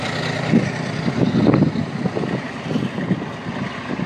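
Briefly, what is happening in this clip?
Hymek diesel-hydraulic locomotive running steadily at the head of the train, heard from a coach window.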